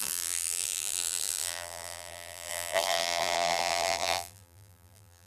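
Surplus smoke grenade fuze, converted with a pop-rivet igniter, firing: a sharp metallic crack as it goes off, then about four seconds of sparking hiss from the igniter and canister. The hiss grows louder with a faint whistle about three seconds in and then cuts off suddenly.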